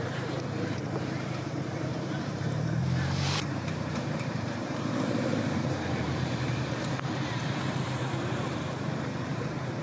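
Car engines running in the street, one revving up and back down about two and a half to three and a half seconds in, with a brief sharp hiss just after.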